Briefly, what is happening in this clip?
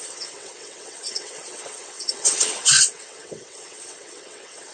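Hands and small fly-tying tools working at a vise: scattered soft clicks and rustles over a faint steady hiss.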